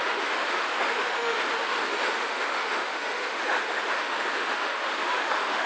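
Steady rushing of water running down water slides and pouring into a pool.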